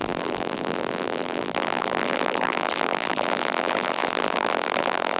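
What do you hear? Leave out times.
Floodwater rushing steadily.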